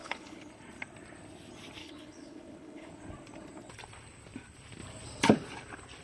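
Metal ladle scraping and clinking against a large aluminium cooking pot as chicken and onions are stirred, with a few light clinks and one loud knock just before five and a half seconds in.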